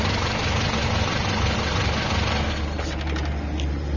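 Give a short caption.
Isuzu diesel truck engine idling steadily with a low rumble.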